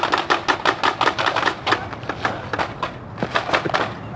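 Toy guns firing in rapid clicks, about seven a second, thinning out and stopping about four seconds in.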